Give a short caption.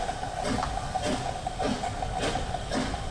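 Narrow-gauge Rasender Roland steam locomotive working past with its coaches.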